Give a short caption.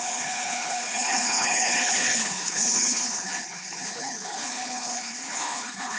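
Small nitro engine of a radio-controlled off-road car, revving up and falling back again and again as it is driven hard, with a high hiss over it at times.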